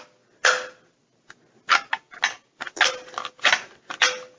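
Plastic spring-loaded toy ball blaster (Cybug Attack Gun) being handled and fired: a run of about seven sharp plastic clicks and snaps, several followed by a brief ringing twang.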